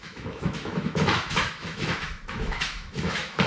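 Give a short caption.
Six-week-old Labrador Retriever puppies stirring close to the microphone: a dense, irregular run of clicks, scrapes and rustles.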